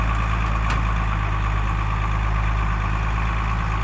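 Modified Hyundai timber truck's diesel engine idling steadily: an even low rumble with a steady high-pitched tone over it.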